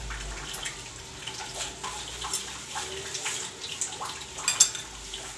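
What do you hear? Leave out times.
Oil sizzling and crackling around potato maakouda patties shallow-frying in a frying pan.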